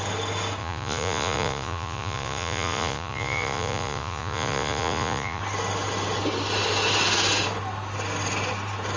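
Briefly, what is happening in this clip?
Wood lathe running with a steady motor hum while a hand-held turning chisel scrapes and cuts the spinning wooden spindle, a continuous rasping with irregular scratchy strokes.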